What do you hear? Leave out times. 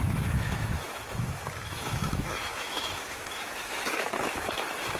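Steady scraping hiss of travel over a packed snow track behind a malamute pulling on its leash.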